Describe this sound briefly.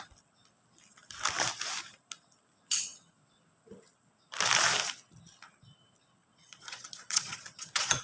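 Hands rolling and folding thin popiah wrappers on a ceramic plate: irregular rustling and crinkling in short bursts with quiet gaps between them, and a few light clicks.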